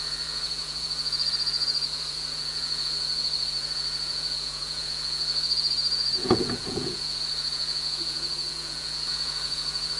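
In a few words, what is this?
gecko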